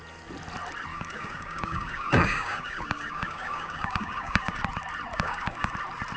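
Fishing reel whirring and clicking as a hooked fish is fought on a bent rod. A loud thump comes about two and a half seconds in.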